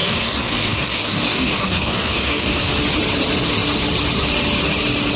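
Steel-bar induction quenching and tempering line running: a steady, even rush and hiss like water spraying, with a faint steady hum underneath.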